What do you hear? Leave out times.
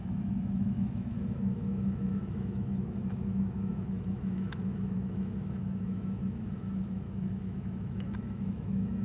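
Steady low drone of a cruise ship's machinery, with a few faint clicks.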